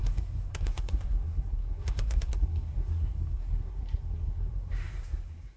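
Three quick rattling runs of sharp clicks over a steady low hum. The sound cuts off abruptly near the end.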